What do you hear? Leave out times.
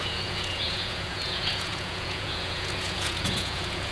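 Outdoor ambience of small birds chirping high and thin over a steady low background hiss.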